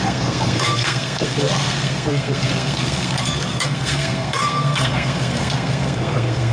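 Food sizzling on a hot teppan griddle, with a few sharp clicks and a brief ringing scrape of metal spatulas against the plate over a steady low hum.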